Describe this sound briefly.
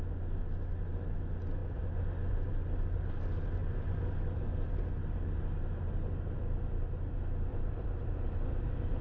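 Steady rumble of motor traffic, strongest low down and even throughout.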